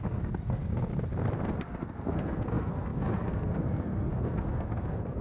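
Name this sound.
wind noise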